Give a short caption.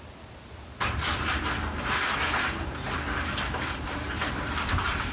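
Tile grout being stirred and scraped in a plastic bucket.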